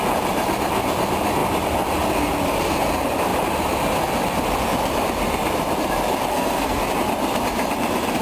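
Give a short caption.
Freight train cars rolling past at speed, with steady, unbroken wheel-and-rail noise.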